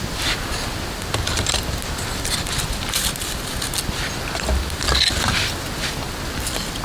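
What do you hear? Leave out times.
Freshly lit kindling campfire of dry twigs catching, crackling with scattered sharp snaps and pops over a faint hiss.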